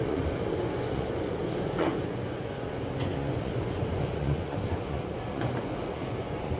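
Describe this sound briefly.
Diesel engine of a Volvo crawler excavator running steadily, a continuous heavy rumble, with a few short knocks.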